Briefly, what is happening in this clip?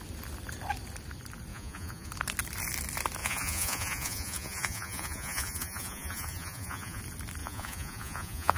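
Portable gas canister stove burning under a small frying pan of eggs and bread, with faint sizzling and scattered small clicks.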